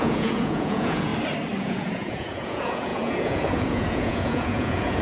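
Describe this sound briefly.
An intermodal freight train's container and trailer cars rolling past, with steel wheels clicking over the rail joints above a steady rumble.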